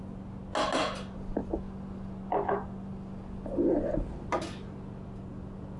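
Small bowls clinking against the stainless steel bowl of a food processor and being set down on the counter as ingredients are tipped in: a scattered handful of short, sharp knocks.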